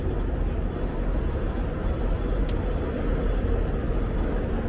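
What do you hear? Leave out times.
Busy city street ambience: a steady rumble of traffic.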